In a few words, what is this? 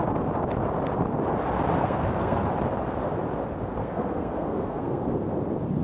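wind noise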